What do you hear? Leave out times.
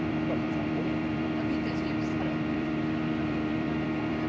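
Inside the cabin of a Boeing 737-800 climbing after takeoff: the steady drone of its CFM56 jet engines, with several steady hum tones over a constant rush of air.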